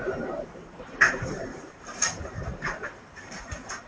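Scattered short clicks and knocks, a few seconds apart, over faint room noise heard through a video-call connection, like objects being handled on a table.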